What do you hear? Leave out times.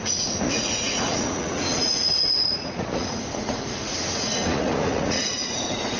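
Autorack freight cars rolling past close by: a steady rumble of steel wheels on rail.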